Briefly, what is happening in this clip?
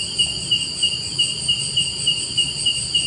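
Night insects calling: one chirps in a fast, regular pulse over a steady, unbroken high-pitched trill from others.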